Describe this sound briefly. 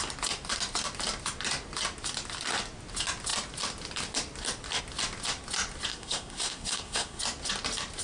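A tarot deck being shuffled by hand.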